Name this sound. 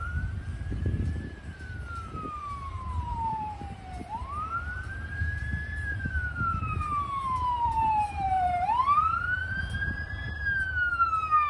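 siren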